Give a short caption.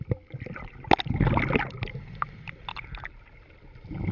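Scuba regulator exhaust bubbles heard under water.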